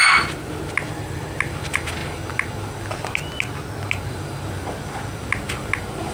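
Clicks from typing on a smartphone's on-screen keyboard: about ten short, sharp taps at an uneven pace as a search is typed letter by letter, after a brief voice at the very start.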